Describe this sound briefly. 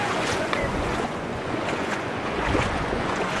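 Sea surf: small waves washing in and draining over shallow water on a sandy beach.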